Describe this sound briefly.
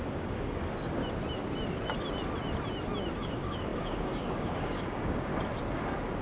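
Choppy sea water slapping around a sea kayak, with wind buffeting the microphone.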